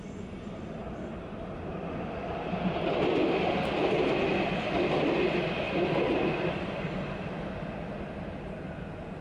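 A Dubai Tram light-rail train passing close by, its running sound swelling for a few seconds and loudest in the middle before fading away. A steady high whine rides on top while it is nearest.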